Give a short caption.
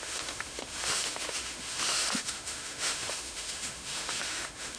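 Split sticks of firewood being laid into a mud stove's firebox over a small shaving-kindled fire: scattered light clicks and knocks of wood on wood and clay, with rustling and the fire crackling.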